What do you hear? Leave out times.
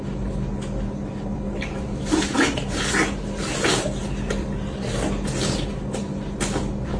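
Close-up eating sounds of people biting into and slurping juicy fruit, in short scattered bursts.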